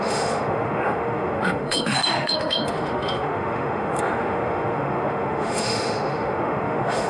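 A glass bottle clinking: a quick cluster of sharp clinks with a short high ringing about two seconds in, then two lighter clinks, over a steady low background hiss.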